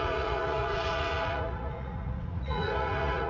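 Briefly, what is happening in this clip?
Norfolk Southern diesel locomotives passing close by with a steady engine and wheel rumble, and a multi-note air horn.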